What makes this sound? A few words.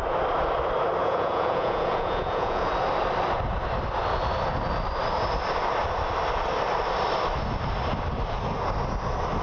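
jet engine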